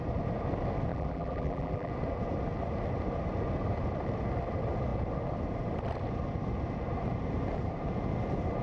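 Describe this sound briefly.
Wind and road noise picked up by a camera on a road bike being ridden along a tarmac lane.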